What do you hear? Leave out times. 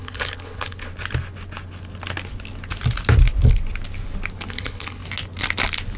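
Foil trading-card pack crinkling as it is handled, snipped open with scissors and pulled apart, giving a run of small sharp crackles.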